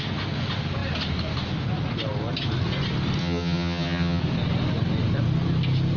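Nasi goreng being stir-fried in a wok over a gas burner: a steady burner and frying noise, with the metal spatula clinking and scraping against the wok in short strokes. Faint voices underneath.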